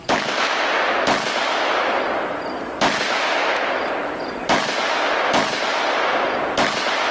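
Six pistol shots in a practical-shooting stage, fired at uneven intervals of about one to two seconds. Each shot trails off in a long echo.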